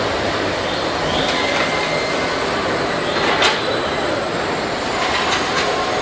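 Car factory body-shop machinery noise: a steady mechanical din with scattered metallic clicks and clanks, one sharp clank about three and a half seconds in, and faint whirring tones from the robots.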